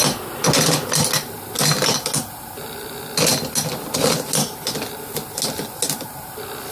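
Irregular light clicks and taps from a makeup brush and eyeshadow palette being handled, at an uneven rate, the loudest tap near the middle; they die away about five and a half seconds in.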